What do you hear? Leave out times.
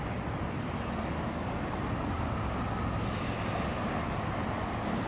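Road traffic on a multi-lane street.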